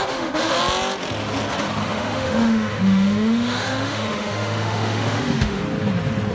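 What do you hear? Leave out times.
A car doing donuts.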